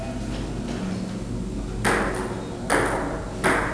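Table tennis ball bouncing three times: sharp, ringing clicks, each a little under a second after the last, in the second half.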